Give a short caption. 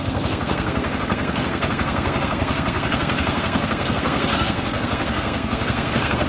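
Single-cylinder diesel engine of a two-wheel hand tractor running steadily as it drives along a rough dirt road, with a fast, even chugging beat.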